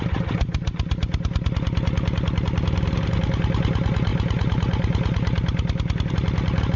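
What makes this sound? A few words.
small engine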